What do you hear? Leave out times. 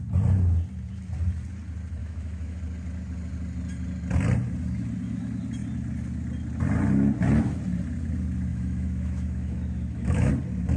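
1967 Ford Fairlane 500's engine idling steadily, with about a dozen short throttle blips that rev it up and drop back.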